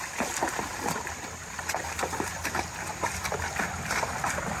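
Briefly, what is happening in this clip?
A horse's hooves splashing and knocking on stones as it walks through a shallow, rocky creek, in uneven strikes.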